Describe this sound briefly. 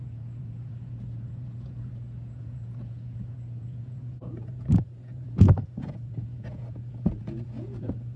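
Steady low hum with handling knocks from plastic toy dinosaurs.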